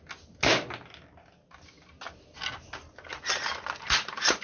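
Plastic toy soft-bullet rifle fired once with a sharp, loud snap about half a second in, then its plastic parts rattle and click as it is cocked by hand, ending in two sharp clicks.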